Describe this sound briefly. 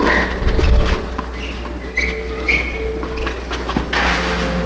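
Tennis ball struck by racket on a clay court.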